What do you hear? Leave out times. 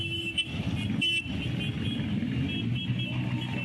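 Several motorcycle engines running together as a line of classic and vintage motorcycles rides slowly past.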